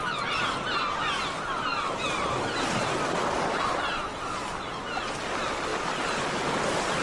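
A flock of gulls calling over one another: many short, overlapping calls with a steady rushing noise beneath, and a louder rush of noise about two and a half seconds in.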